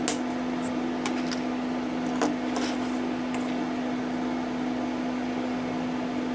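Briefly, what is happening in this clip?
Scattered small clicks and taps of a pager's plastic case and circuit board being handled and pried apart, over a steady background hum.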